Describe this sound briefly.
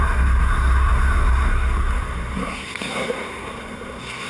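Vehicle driving along a gravel dirt road, picked up by an outside-mounted camera: a steady heavy rumble of engine and wind buffeting, with scattered crackles of gravel under the tyres.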